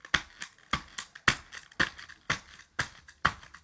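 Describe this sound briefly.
A screwdriver repeatedly stabbing and striking a cardboard toy box with a plastic window, a long run of sharp clicks and cracks.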